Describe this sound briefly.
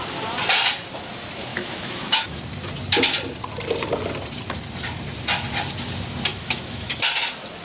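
Cooking at a street-food steak stall: metal utensils and pans clank irregularly over a steady sizzle of frying.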